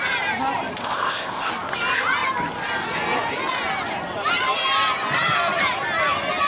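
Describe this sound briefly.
Many high children's voices shouting and calling over one another, with crowd babble underneath.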